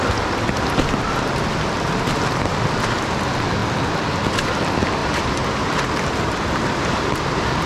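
Footsteps of a person walking on a wet trail of leaves and rock, heard as scattered soft clicks over a steady rushing noise.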